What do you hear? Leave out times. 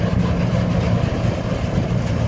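Kincaid 8-XP plot combine running steadily while harvesting, a constant engine drone under the clatter of its threshing machinery.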